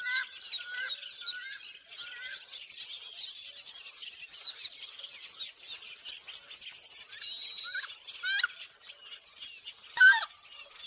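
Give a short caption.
Several birds chirping and singing together.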